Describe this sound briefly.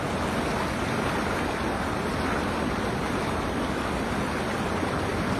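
Creek water flowing, a steady, even rush with no breaks.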